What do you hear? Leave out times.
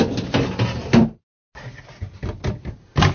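Plastic fridge drawers and shelves being slid and set back into a fridge freezer's compartment: a run of knocks and clunks, with two longer stretches of rattling clatter as drawers slide home on their runners.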